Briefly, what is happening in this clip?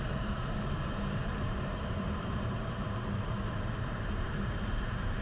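Heavy wind rumble on the microphone over a Yamaha MT-09 motorcycle's three-cylinder engine running at speed.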